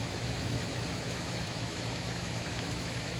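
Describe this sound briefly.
Steady rushing outdoor noise with a low hum underneath, unchanging throughout.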